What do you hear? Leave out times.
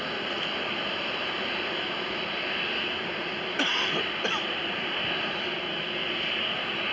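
Emirates Airbus A380's four jet engines at taxi power.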